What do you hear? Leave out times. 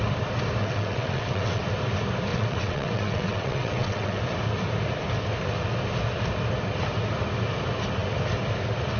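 Seafood stir-fry sizzling in a nonstick pan as it is stirred and tossed with spatulas, over a steady low hum.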